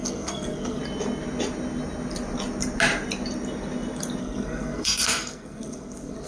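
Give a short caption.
Close-up eating sounds of biryani and raita: wet chewing and mouth sounds with scattered sharp clicks and taps.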